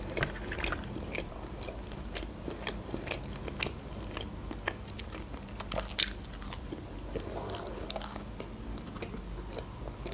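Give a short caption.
Close-miked chewing of a soft cottage-cheese pancake (syrnik).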